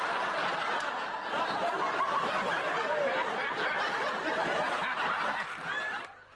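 Many people laughing together, a dense continuous wash of laughter that dies away near the end.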